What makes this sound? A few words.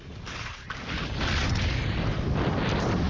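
skiing wind noise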